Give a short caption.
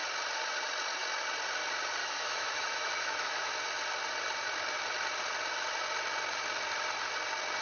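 Home-built metal lathe with a 1 hp single-phase motor running steadily while a turning tool takes a facing cut across a large metal back-plate disc. The sound is an even machine whine with several steady tones over a constant hum, unchanging throughout.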